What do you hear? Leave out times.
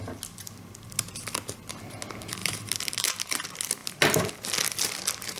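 Thin clear plastic bag crinkling and rustling as it is pulled open around a potted orchid.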